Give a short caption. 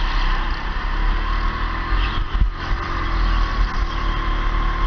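Go-kart running on track: a loud steady drone whose pitch rises and falls as it speeds up and slows.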